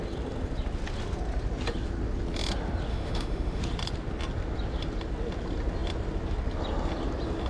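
Bicycle riding noise: steady rumble of wind on the microphone and road, with scattered irregular clicks and creaks from the bike.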